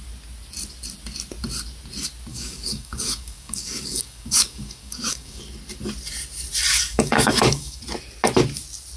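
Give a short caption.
Small hand tool scraping and rubbing across the old wooden base of a hole punch.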